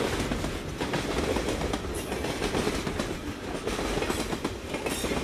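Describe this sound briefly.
Train running sound: a steady rumble of railway wagons rolling along, with repeated clickety-clack from the wheels over rail joints.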